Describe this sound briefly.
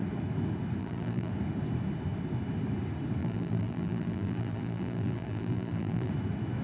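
Steady low rumble of ballpark ambience from the broadcast's crowd microphone.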